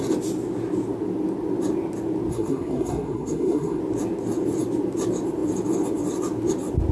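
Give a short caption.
Glass dip pen nib scratching faintly across paper in quick, repeated short strokes as it writes letters and hatching, with brief pauses between bursts of strokes.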